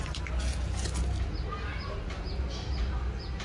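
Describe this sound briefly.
Tape being pulled off its roll and wrapped around a PVC pipe fitting.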